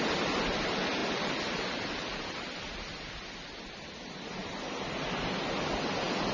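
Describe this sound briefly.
Sea surf breaking and washing up a sand beach. It swells and fades in three long surges.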